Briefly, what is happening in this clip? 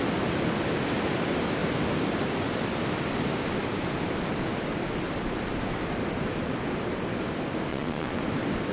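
Ocean surf, waves breaking and washing up the beach: a steady rush of water noise with no single crash standing out.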